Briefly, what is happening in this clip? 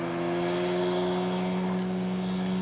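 Outboard motor driving an inflatable boat at speed: after a quieter stretch of wind and water noise.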